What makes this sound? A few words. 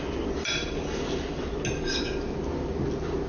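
cutlery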